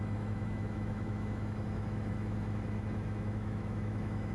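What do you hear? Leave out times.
Helicopter engine and rotor noise, a steady unbroken drone with a deep hum.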